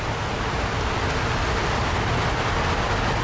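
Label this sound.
train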